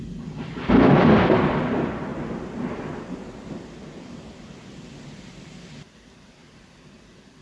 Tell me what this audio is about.
Sound effects > Natural elements and explosions
Thunder at night 02
lightning, wind, thunder, nature, storm, rain, thunder-storm, rainstorm, thunderstorm, weather